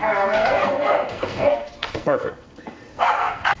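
A dog vocalizing: one drawn-out cry, about a second long, that wavers in pitch, followed by shorter cries near the end.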